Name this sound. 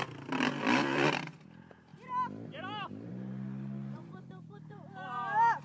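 ATV engine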